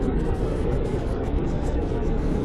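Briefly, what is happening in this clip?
Snowstorm wind: a steady low rush with faint whistling tones that slowly rise and fall.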